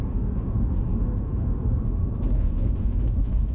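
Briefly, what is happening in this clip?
Car cabin road noise at about 38 mph.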